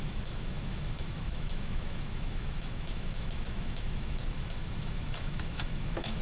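Irregular clicks of a computer mouse and keyboard, over a steady low hum.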